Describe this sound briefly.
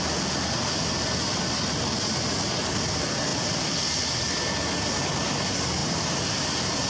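Airbus H135 rescue helicopter running on the ground: a steady rush of turbine and rotor noise with a high whine.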